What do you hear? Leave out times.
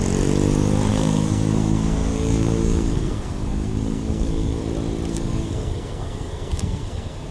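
A motorcycle passing close by on the street.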